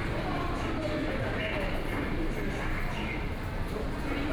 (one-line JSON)
{"title": "East Nanjing Road Station, Shanghai - walking in the Station", "date": "2013-11-21 16:17:00", "description": "From the station platform to lobby, Escalator noise, Messages broadcast station, Out of the station to the station exit direction, Binaural recording, Zoom H6+ Soundman OKM II", "latitude": "31.24", "longitude": "121.48", "altitude": "10", "timezone": "Asia/Shanghai"}